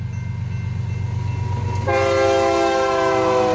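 Freight train's diesel locomotive horn sounding at a grade crossing: the tail of one blast fades at the start, then a long chord blast begins about two seconds in, sliding slightly down in pitch, over a steady low rumble.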